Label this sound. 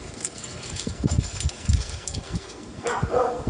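dog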